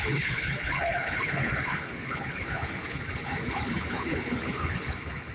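A CC 201 diesel-electric locomotive's engine running as it passes close by. It is loudest in the first two seconds and then eases off.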